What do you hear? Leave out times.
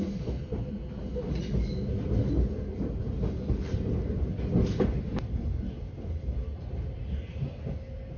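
Inside a Thameslink electric train running along the line: a steady low rumble of wheels on track with a faint steady hum. Now and then a sharp click or knock comes from the wheels passing over rail joints or points.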